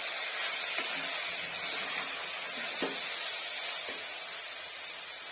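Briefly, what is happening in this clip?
Vegetables and masala powder sizzling in oil in an aluminium pressure-cooker pot while a steel ladle stirs and scrapes them.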